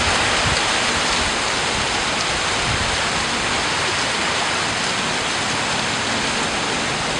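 Steady even outdoor hiss, with a brief cluster of low thumps near the end; no bird calls.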